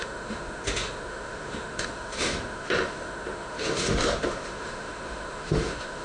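A scattering of short clicks and knocks from handling things at a kitchen counter. Among them is the lever of a pop-up toaster being pushed down to lower two slices of bread.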